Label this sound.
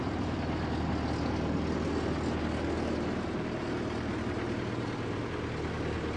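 wood chipper engine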